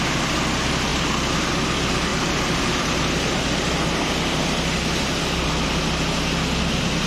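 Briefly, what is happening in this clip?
Green Napier grass grinder running steadily, grinding wet fodder into slurry: a constant rushing machine noise with a low hum underneath.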